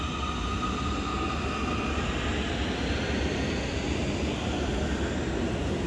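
Munich U-Bahn train pulling out of an underground station: the electric traction motors whine, the pitch rising as it picks up speed, over a steady rumble of wheels on the rails.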